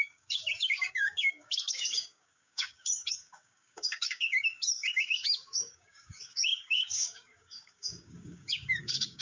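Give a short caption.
Cucak ijo (greater green leafbird) singing vigorously: rapid, varied chirps, whistles and squawky notes in phrases broken by short pauses.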